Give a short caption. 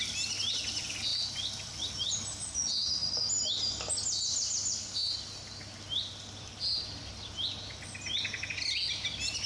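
Birds chirping and trilling: bright high chirps, short down-slurred notes and fast trills in clusters.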